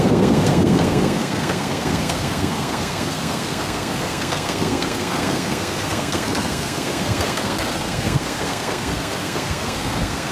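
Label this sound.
thunderstorm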